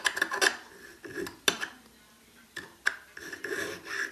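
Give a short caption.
Hand file scraping back and forth across a small metal part held in a bench vise, in several runs of quick strokes with short pauses between.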